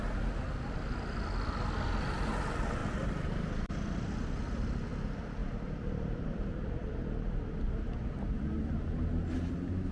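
City street traffic: a steady rumble of cars and other vehicles on the road, with one vehicle's engine rising in pitch as it speeds up near the end.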